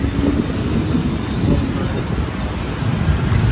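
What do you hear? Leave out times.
Street background noise: a low rumble of passing traffic with wind buffeting the microphone.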